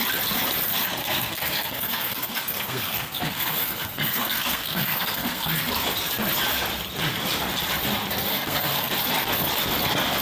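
Irregular thuds of a medicine ball driven against a heavy punching bag, blow after blow.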